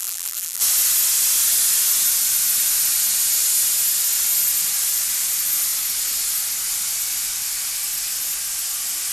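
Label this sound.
steam locomotive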